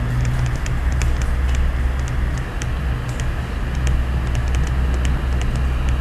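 Stylus tapping and scratching on a tablet screen during handwriting: irregular small clicks over a steady low hum.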